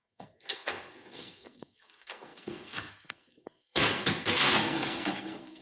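A metal roasting pan sliding onto the wire rack of an open oven: a sudden loud scraping clatter about four seconds in, after quieter handling noises and a click.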